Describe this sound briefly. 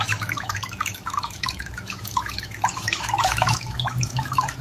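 Water splashing and trickling at the surface of a newly filled Nano Cube 60 aquarium, where the running filter's outflow breaks the surface in a continuous patter of small drips.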